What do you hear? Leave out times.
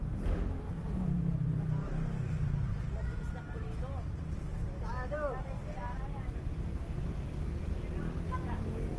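Busy street ambience.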